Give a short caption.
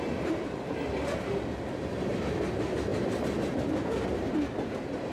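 Railroad cars rolling past with wheels clattering over the rail joints: a steady, unbroken rumble with scattered clicks and no horn.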